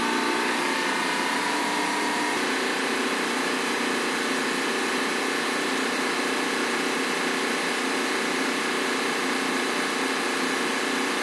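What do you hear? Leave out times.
Ship's engine-room machinery running steadily: a constant, even hum made of many held tones.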